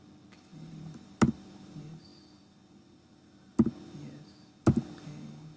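Four sharp keyboard key clicks, spaced about one to two seconds apart: the Enter key being pressed to accept default answers at a software installer's prompts.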